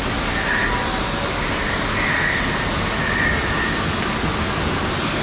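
Outdoor ambience: a steady low rumbling noise, with soft, short high chirping calls now and then over it.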